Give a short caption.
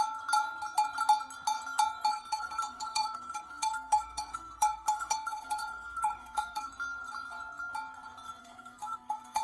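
Many small metal bells clanking continuously.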